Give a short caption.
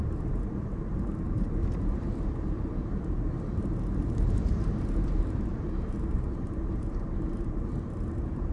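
A car driving on city streets: a steady low rumble of road and engine noise.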